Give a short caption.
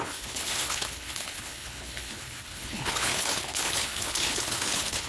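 Plastic bag of spinach crinkling as fresh leaves are tipped from it into a frying pan.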